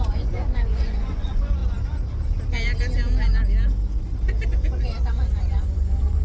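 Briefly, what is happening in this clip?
Steady low rumble of a moving bus, engine and road noise heard from inside the passenger cabin.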